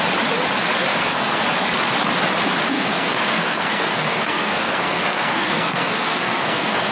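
Steady rush of a small stream running close by, with a few faint knocks from a spade digging in the mud.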